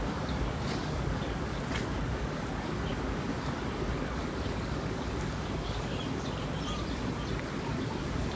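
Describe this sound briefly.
Small birds chirping in short, scattered calls over a steady low background rumble.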